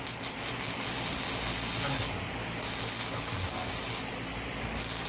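MIG welder laying weld on steel frame boxes: crackling, sizzling arc in about three bursts of one and a half to two seconds each, with short pauses between.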